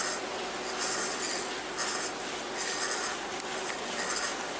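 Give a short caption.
Harbour ferry under way: a steady engine drone with a held hum, under water rushing along the hull.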